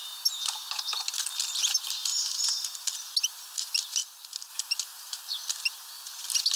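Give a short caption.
Small songbirds chirping and twittering, with sharp clicks and knocks scattered through.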